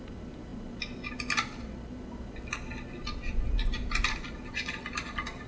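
An antenna being screwed by hand onto the threaded metal connector of a small plastic network box: faint scratchy clicks and rubbing in short spells as the nut is turned.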